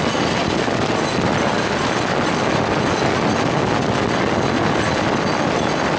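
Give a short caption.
Heavy rain pouring onto a wet road: a steady, even hiss.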